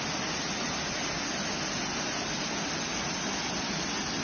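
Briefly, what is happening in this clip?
Large waterfall pouring down a rock face into a pool: a steady, unbroken rush of falling water.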